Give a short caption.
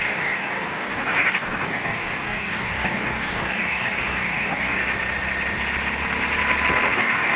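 Indoor racing kart driven at speed, picked up by an onboard camera: a steady muffled hiss and rumble.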